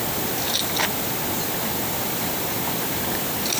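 Steady outdoor background hiss, with a few faint short clicks about half a second in and again near the end.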